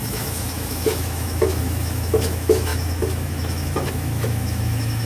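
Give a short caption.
A wooden spatula stirs frying onions and spices in a non-stick frying pan, making irregular knocks and scrapes against the pan over a steady low hum.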